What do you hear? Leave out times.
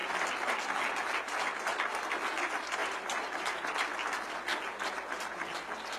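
Applause from a large audience.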